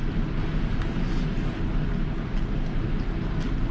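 A steady, loud low rumble of background noise, with a few faint light clicks of a fork against a paper noodle cup.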